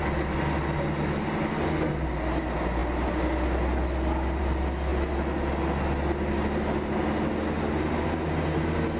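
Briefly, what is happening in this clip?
Scania L113CRL bus on the move, heard from inside the passenger cabin: the rear-mounted Scania DSC1171 11-litre six-cylinder turbo diesel drones steadily under road and body noise.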